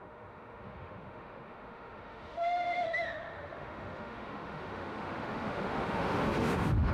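Steam locomotive No. 35028, a rebuilt Bulleid Merchant Navy Pacific, drawing nearer with a growing rumble. It gives one short whistle about two and a half seconds in and rushes past close by about six and a half seconds in, after which a steady high tone holds.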